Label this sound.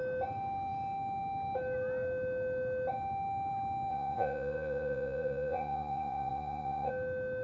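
crossing alarm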